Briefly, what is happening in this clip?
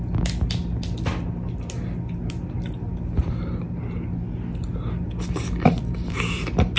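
Close-up eating: chewing with scattered sharp cracks and clicks from the shells of snow crab legs being broken open and eaten.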